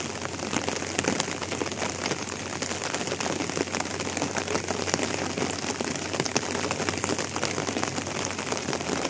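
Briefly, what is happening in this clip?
Steady rain falling, a dense patter of many small drops hitting a surface.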